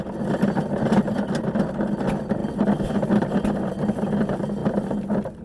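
Cast-iron hand-cranked corn sheller stripping the kernels off an ear of dry field corn: a loud, dense rattle of kernels and gearing with a steady low hum, starting suddenly and stopping shortly before the end.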